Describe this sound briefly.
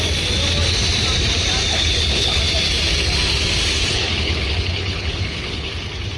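Outdoor background noise: a steady low rumble with faint, indistinct distant voices and a thin, wavering high whine.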